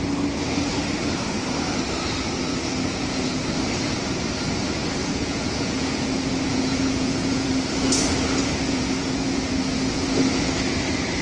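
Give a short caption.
Cabin noise inside an MTR Tung Chung line A-Train running at speed: the steady rush and rumble of the train in motion, with a steady low hum underneath.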